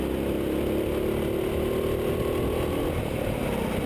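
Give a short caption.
Go-kart engine heard from on board while lapping.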